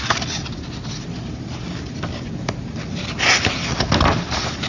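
A paper picture-book page being turned by hand: a short swish and rustle a little over three seconds in, with a sharp flap of the page near four seconds. Before that, only a few faint clicks.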